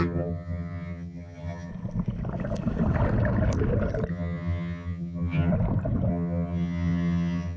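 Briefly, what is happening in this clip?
A scuba diver breathing through a regulator underwater: breath after breath of hissing inhalations and gurgling bursts of exhaled bubbles, muffled through the camera housing.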